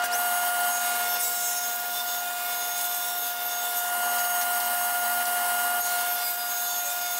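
Table saw running faintly with a steady whine as boards are ripped to width against the fence.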